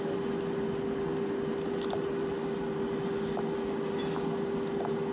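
Fingers squishing and mixing soft food in a metal plate while eating by hand, with a few faint clicks, over a steady hum.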